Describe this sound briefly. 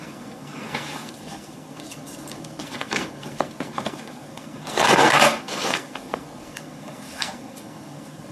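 Cardboard rustling and scraping as a paper-craft vending machine is handled, its panels opened and small cardboard candy boxes slid and tapped into its shelves. The sounds come in irregular bursts.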